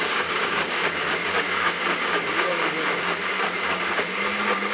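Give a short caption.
NutriBullet personal blender running steadily, churning a thick mix of soaked sea moss and a little water.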